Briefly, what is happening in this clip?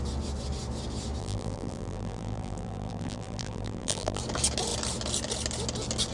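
Hand scrubbing on a refrigerator's surfaces, as a stained fridge is cleaned: repeated bouts of rubbing strokes.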